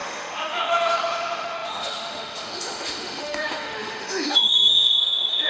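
Futsal play in a sports hall: shouting players and short squeaks of shoes on the court. About three-quarters of the way through, a referee's whistle starts a single long, shrill blast that is held, stopping play with a player down.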